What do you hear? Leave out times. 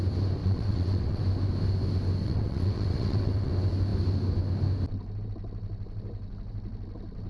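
Small outboard motor running at speed on an inflatable boat, with rushing water and wind.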